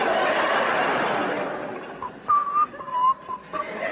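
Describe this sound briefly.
Audience laughter swelling and fading.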